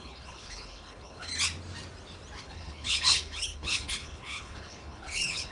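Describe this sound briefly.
A flock of lorikeets chattering and screeching.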